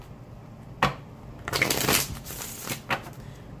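A deck of tarot cards being shuffled by hand, in several short bursts, the sharpest about a second in.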